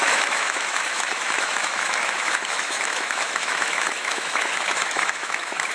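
Audience applauding, many hands clapping together in a dense, steady patter.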